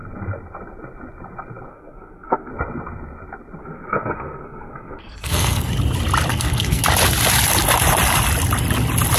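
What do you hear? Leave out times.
A dog splashing and wading in shallow water at the shore.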